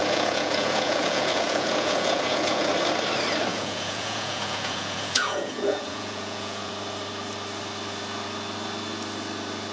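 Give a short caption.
Metal lathe screwcutting a 20 TPI UNF thread, the machine and its gear train running steadily through two louder stretches of cutting.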